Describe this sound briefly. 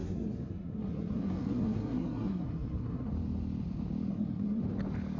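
Enduro dirt bike engine running hard and revving up and down as it rides a trail.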